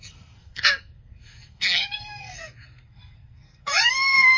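Toddler's high-pitched squeals of laughter: a short one about a second in, a longer one falling in pitch about two seconds in, and a long held squeal near the end.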